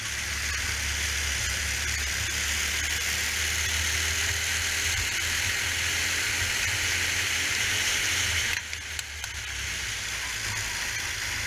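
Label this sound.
kart engine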